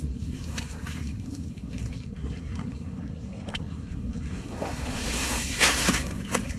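Muddy water trickling and sloshing as someone wades and gropes for fish in a drained pond bed, over a steady low hum. A louder splashy scrape of mud and water comes about five seconds in, with a few small clicks and knocks.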